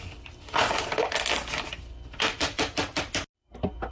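Packaged muffin mix poured from a crinkly pouch into a bowl: the pouch rustles and crackles as the powder slides out, then about eight quick sharp crinkles in a row as the pouch is shaken empty.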